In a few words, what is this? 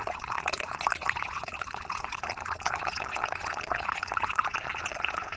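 coffee pouring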